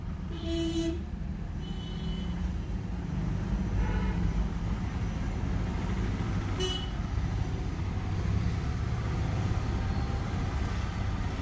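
Steady rumble of road traffic with a short horn toot about half a second in and a sharp click about halfway through.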